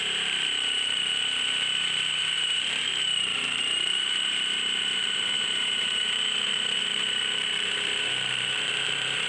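Corded electric jigsaw running steadily as its blade saws through a plastic cooler lid, the motor's high whine dipping briefly about three and a half seconds in.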